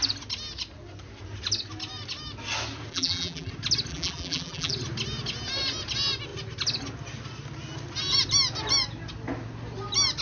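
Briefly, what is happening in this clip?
Zebra finches calling in an aviary.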